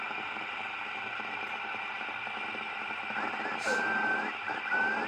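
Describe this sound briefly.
K-PO DX 5000 CB radio's speaker playing a noisy incoming FM transmission: voices and wavering tones over heavy hiss.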